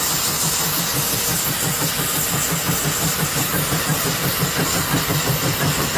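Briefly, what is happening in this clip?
Case steam traction engine working under load pulling a plough.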